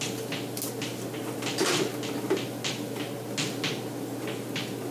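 Chalk on a chalkboard: a run of short, irregular taps and scrapes as lines are drawn, the strongest about two seconds in, over a steady low room hum.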